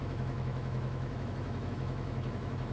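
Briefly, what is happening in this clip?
Honda CB500 Four's air-cooled inline-four engine running at a fast idle, freshly started after an oil soak of its cylinders.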